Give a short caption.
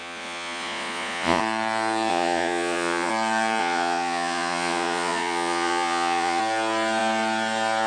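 Tall ship's horn sounding two long, steady blasts on one low note.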